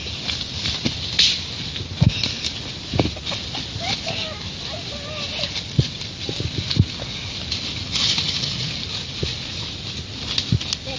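Goats and a child walking over a slope of dry fallen leaves: quiet, scattered rustles and sharp snaps of hooves and feet in the leaf litter, with a short cluster of snaps near the end.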